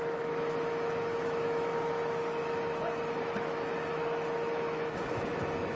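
A fire engine running: a steady mechanical drone with a constant tone over a wash of noise, the tone fading about five seconds in.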